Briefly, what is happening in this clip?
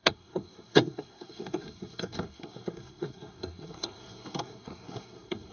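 Hands working on a Škoda Felicia's steering-column ignition lock and switch box: irregular small clicks, knocks and rattles of metal and plastic parts and wiring connectors.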